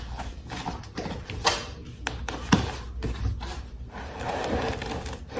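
Plastic wrapping being handled and pulled off a rolled package: scattered taps and knocks, then crinkling and rustling of the plastic from about two-thirds of the way in, with one thump near the end.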